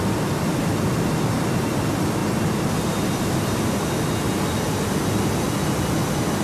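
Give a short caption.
Steady rushing hiss of an automotive paint booth: ventilation airflow and robotic paint spraying.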